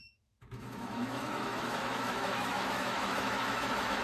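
Precision Matthews PM 1228 bench lathe switched on: about half a second in, the motor and spindle start, spin up, and then run at a steady speed with an aluminum bar turning in the three-jaw chuck. Nothing is being cut yet.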